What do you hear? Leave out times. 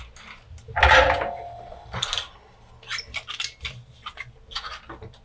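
Hand tools being handled on a workbench.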